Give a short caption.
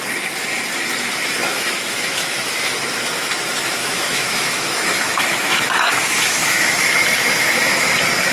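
Model trains running on a layout: a steady whirr of small electric motors and wheels rolling over the rails.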